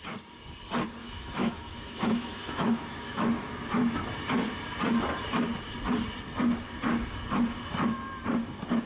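Steam locomotive working a train, its exhaust beating in a steady chuff about twice a second and quickening slightly as it gets under way.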